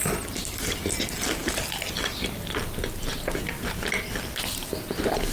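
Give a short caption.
A person chewing a mouthful of egg paratha roll filled with paneer, chicken and raw onion, close to the microphone. Many small clicks.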